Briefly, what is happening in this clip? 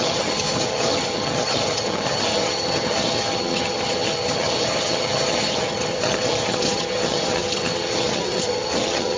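Vacuum cleaner with a crevice tool running steadily on carpet.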